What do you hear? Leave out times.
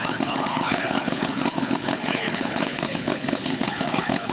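Autocross car engine running steadily at low revs, a loud, fast, even pulse with no change for the whole stretch, under indistinct voices.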